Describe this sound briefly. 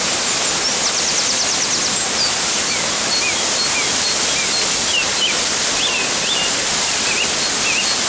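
Waterfall rushing steadily, with small birds chirping and trilling over it throughout.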